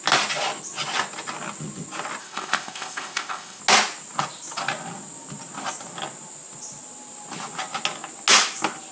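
Plastic clip tabs of a Dell Inspiron laptop's bottom access plate popping free as the plate is pried up: three sharp snaps, about half a second in, in the middle (the loudest) and near the end, with small clicks and scraping of fingers on the plastic in between.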